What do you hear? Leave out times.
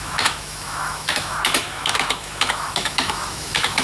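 Typing on a computer keyboard: irregular runs of key clicks with short pauses between words.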